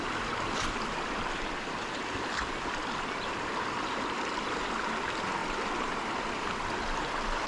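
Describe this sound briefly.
Steady rush of shallow river water flowing.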